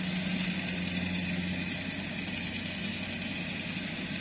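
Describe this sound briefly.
Rice combine harvester's diesel engine running steadily while it cuts the standing crop, a constant deep hum.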